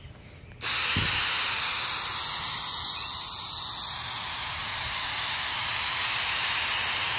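Aerosol can of 3M headliner spray adhesive spraying onto a headliner board in one long continuous hiss, starting about half a second in and cutting off just before the end.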